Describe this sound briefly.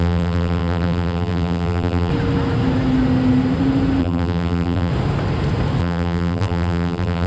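Steady cabin noise inside an Airbus A220-300 in flight: the deep, even roar of its Pratt & Whitney PW1500G geared turbofan engines and the airflow over the fuselage, with a faint steady hum above it.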